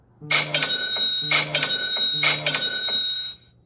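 Smartphone sales-notification alert from the Ticto app, a cash-register-style chime, sounding three times about a second apart with a ringing tone that fades out near the end. Each chime marks a new sale notification arriving.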